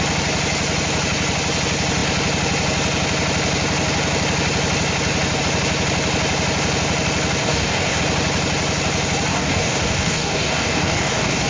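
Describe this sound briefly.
Large band sawmill running steadily, its vertical band blade ripping lengthwise through a hardwood log.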